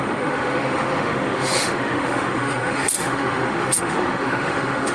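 Steady car-cabin noise with a faint held hum. A rustle comes near two seconds in and two light clicks around three and four seconds in, as flint arrowheads are handled in the hand and lap.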